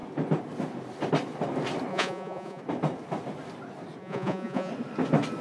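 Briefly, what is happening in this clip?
Running sound inside a JR Kyushu 303 series electric train's motor car, with the wheels clacking over rail joints in pairs and small groups.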